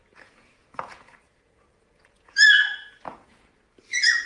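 A small puppy giving two short, high-pitched yips about a second and a half apart, the second one dropping slightly in pitch. A couple of soft knocks come before each yip.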